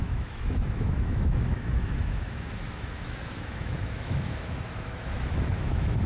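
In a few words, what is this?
SUV engine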